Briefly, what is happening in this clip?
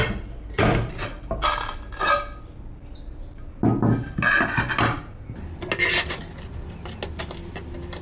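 Manual tile cutter working on ceramic tiles.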